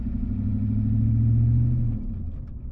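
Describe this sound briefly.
1988 Ford F-250's 7.3-litre IDI V8 diesel, warmed up, pulling through a 0-60 run, heard inside the cab. The engine note climbs, drops at each of three gear changes, and climbs again.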